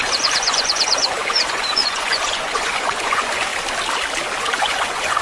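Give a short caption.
Brook water flowing steadily.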